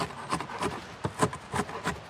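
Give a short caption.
Firewood being handled and broken to lay a cooking fire: irregular clusters of sharp wooden knocks and cracks with some scraping, broken by a couple of short pauses.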